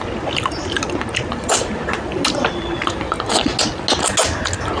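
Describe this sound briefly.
Close-miked eating by hand: wet chewing and smacking with many sharp mouth clicks and occasional crunches as fried fish head, mutton fat curry and rice are bitten and chewed.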